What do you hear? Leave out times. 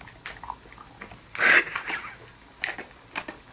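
An old bulldog chewing and crunching through a large slab of Toblerone chocolate: irregular crunches and chomps.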